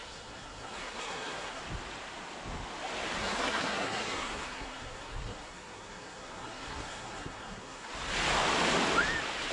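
Small sea waves washing up on a sandy beach, swelling twice, with wind buffeting the microphone.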